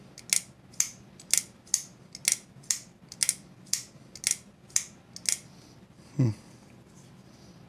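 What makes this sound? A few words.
folding knife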